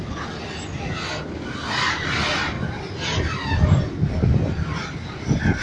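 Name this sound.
freight train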